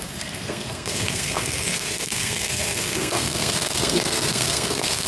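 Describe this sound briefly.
Spice-marinated rohu fish pieces on metal skewers sizzling over an open wood fire: a steady hiss with scattered crackles and pops.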